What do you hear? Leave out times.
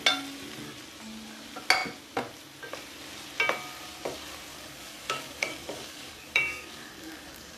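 Diced tomatoes sizzling in oil in a granite-coated wok while a wooden spatula stirs them, with a dozen or so sharp knocks against the pan, some ringing briefly.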